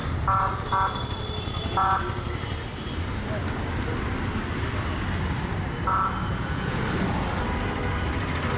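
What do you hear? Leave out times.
Busy city street traffic: a steady rumble of engines and tyres.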